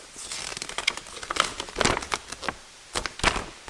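Glossy paper brochure and warranty sheet being handled and flipped over in the hands, rustling and crinkling irregularly, with a few louder paper snaps around the middle and near the end.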